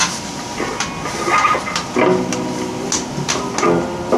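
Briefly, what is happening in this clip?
Handling noise from an Epiphone Les Paul Special II electric guitar being picked up and settled on the lap: a series of sharp clicks and knocks. The strings ring out briefly a few times through the amplifier.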